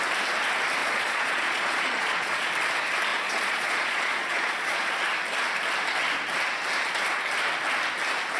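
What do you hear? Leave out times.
Audience applauding steadily.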